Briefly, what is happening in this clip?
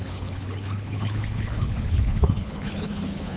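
Kayak on the water, with water lapping and sloshing around the hull and a low steady hum that comes and goes.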